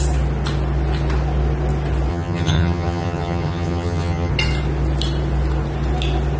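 Eating with the hand from a stainless steel plate: chewing, and fingers mixing rice and curry on the plate, with scattered short clicks and light clinks on the metal. The strongest come about halfway through. A steady low hum runs underneath.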